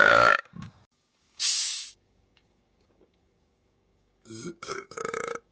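A person belching loudly on command, one pitched burp lasting about half a second. A short hiss follows about two seconds in, and near the end come a few more short voice sounds.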